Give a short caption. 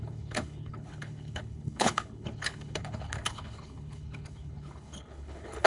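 Plastic clicks and rattles from a toy MAN garbage truck's bin-lifting arm being worked by hand to raise and tip a toy trash bin.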